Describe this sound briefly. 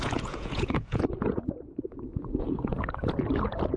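Surf washing over a rock shelf and water sloshing around an action camera as it dips in and out of the sea, with bubbly underwater gurgles.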